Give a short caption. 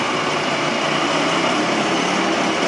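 Small gasoline engine of a Par Car utility golf cart running steadily as the cart drives.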